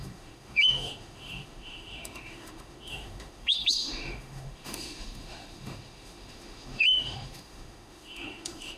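Female silver-eared mesia calling: a run of short chirps repeated several times a second, broken by louder, sharper calls about half a second in, a quick double note near the middle, and another near the end.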